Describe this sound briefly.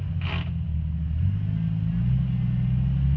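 Jeep Wrangler's engine working under load as the Jeep crawls over boulders.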